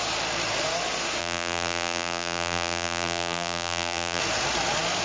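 Bobcat skid-steer loader's engine running as the machine works, its pitch rising and falling repeatedly as it is throttled.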